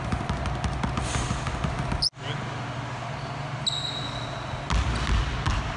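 Basketball dribbled rapidly and low on a hardwood gym floor, many quick bounces, until the sound cuts off suddenly. After the cut, a short sneaker squeak, then a few louder, separate bounces as two basketballs are dribbled, over a steady low hum.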